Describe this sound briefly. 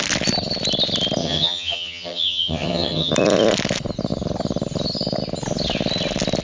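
Woodland soundscape of birds chirping and trilling over a low steady rumble that cuts in and out abruptly.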